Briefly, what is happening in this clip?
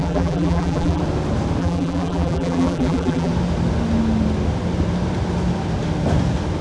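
City bus running along its route, heard from inside the cabin: a steady engine drone whose pitch shifts as the bus speeds up and slows.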